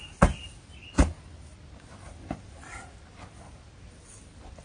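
A long-handled tool's blade chopping and scraping into a pile of chopped straw and dry earth, three sharp strikes with a fainter one midway.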